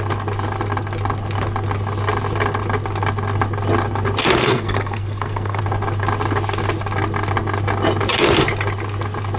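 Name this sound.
press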